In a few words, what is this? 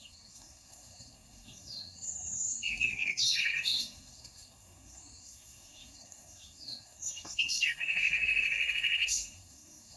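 bird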